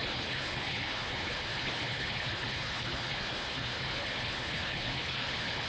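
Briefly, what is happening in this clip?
Steady flight-deck noise of an Airbus A321neo on final approach with landing gear and full flaps down: a constant rush of airflow over the airframe with a low hum underneath.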